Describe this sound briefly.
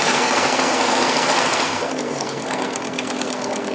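Electric sewing machines stitching fast through fabric: a rapid, even needle rhythm.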